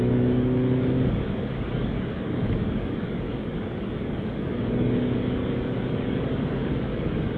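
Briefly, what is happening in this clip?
Mini Cooper S's 2.0-litre turbocharged four-cylinder engine and tyre noise, heard from inside the cabin while driving.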